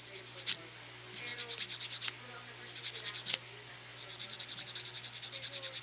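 A red emery nail file scraped quickly back and forth across a toenail, several strokes a second, in short runs with brief pauses. A sharp tap ends each of the first three runs, and the last run goes on longer.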